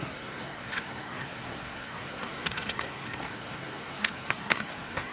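Crisp snaps and crackles of bamboo shoot sheaths being torn off by hand, in a cluster about two and a half seconds in and again near the end, over a steady hiss.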